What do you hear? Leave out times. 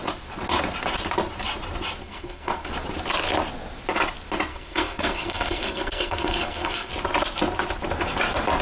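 Small screwdriver driving control-horn screws through an EPO foam tail surface into a backing plate, with the foam parts rubbing as they are handled: faint scratching and scattered small clicks.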